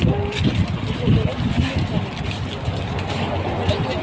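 Voices of people talking, over a steady low hum of vehicle engines and general outdoor noise.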